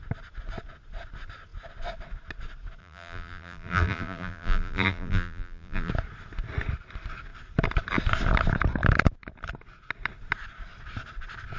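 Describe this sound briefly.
Footsteps on a dirt path, with rustling and wind buffeting the microphone.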